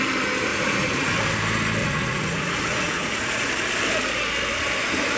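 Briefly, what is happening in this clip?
Handheld electric paint mixer (220 V) running steadily with its spiral paddle stirring paint in a metal can. Its motor whine wavers a little in pitch throughout.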